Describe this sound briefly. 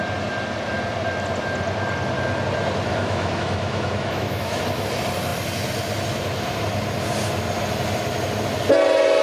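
Loaded coal train led by a Norfolk Southern EMD SD70ACe diesel locomotive approaching, its engine and rail noise growing steadily louder.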